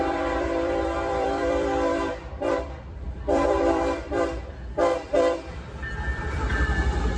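Freight diesel locomotive's multi-chime air horn sounding a long chord of about three seconds, then a run of shorter blasts, the last three quick and short. After the horn stops, the low rumble of the locomotive and train grows as it comes up and passes.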